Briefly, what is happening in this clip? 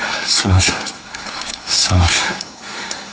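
Intermittent clicks, clinks and rustling as a Garrett metal detector is handled and its shaft adjusted shorter, plastic and metal parts knocking together.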